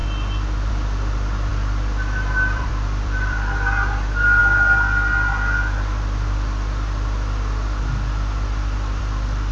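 Steady low electrical hum with an even hiss of microphone and room noise, and a few faint, brief higher tones near the middle.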